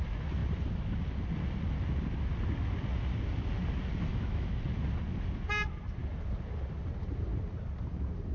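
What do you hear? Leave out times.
Wind rushing over the microphone and low road rumble from a moving vehicle.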